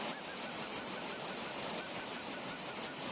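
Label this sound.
dog whistle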